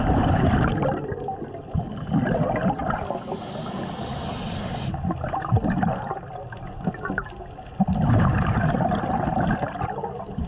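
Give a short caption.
Scuba diver breathing through a regulator underwater.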